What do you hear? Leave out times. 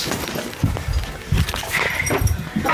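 Handling noise from a phone camera being swung and moved about: irregular low thumps and rustles with a few sharp knocks.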